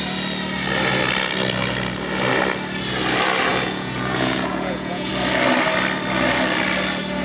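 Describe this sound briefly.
Thunder Tiger G4 radio-controlled model helicopter in flight, its motor giving a steady hum under rotor blades that whoosh in repeated swelling, sweeping surges as it turns and flips through aerobatic manoeuvres.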